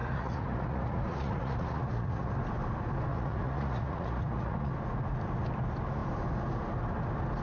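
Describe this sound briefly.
Steady road and engine noise inside a moving car's cabin at highway speed, an even hum.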